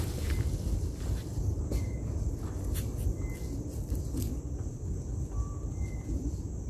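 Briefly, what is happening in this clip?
Woodland ambience with a steady high insect drone.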